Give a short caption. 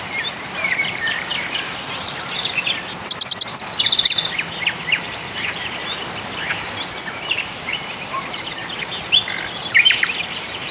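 Several songbirds singing and chirping over a steady faint outdoor hiss.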